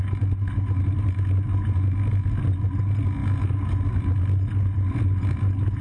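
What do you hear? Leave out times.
Deep, steady rumble of wind buffeting and ride vibration picked up by a GoPro Hero 2 mounted on a moving bicycle's seat post.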